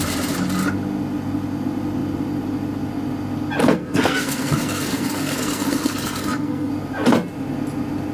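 Toyota industrial sewing machine: a steady motor hum, with the needle running in two short bursts of stitching, a brief one at the start and a longer one from about four to six and a half seconds in. Two sharp knocks, the loudest sounds, come just before the second burst and about seven seconds in.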